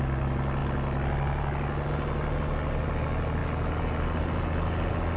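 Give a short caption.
Mercedes-Benz MB Trac 1600's six-cylinder turbo diesel engine running steadily while driving, heard from inside the cab with the roof hatch open.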